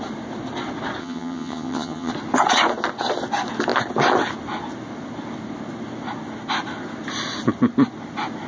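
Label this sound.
puppy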